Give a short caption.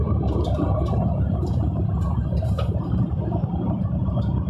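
Steady low rumble of a vehicle's engine and tyres on the road, heard from inside the cab while driving at speed, with occasional light clicks and rattles.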